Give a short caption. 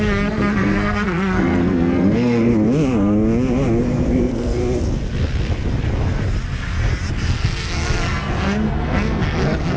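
Motocross motorcycle engine heard from on board while racing, revving up and dropping back again and again as the rider accelerates, shifts and brakes through the track.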